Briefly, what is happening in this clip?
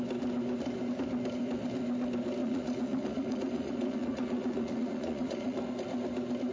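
Fast, unbroken drumming on wooden log drums: a dense, rapid rattle with a steady ringing pitch that never pauses.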